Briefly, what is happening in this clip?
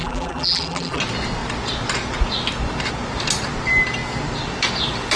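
Light metallic clicks and taps of a T45 Torx driver working the bracket screws on a motorcycle's rear fender as they are tightened. The clicks are scattered.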